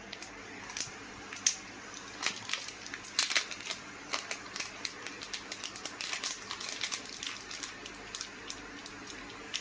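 Small plastic parts bag crinkling as it is handled and opened by hand: a run of short, irregular crackles.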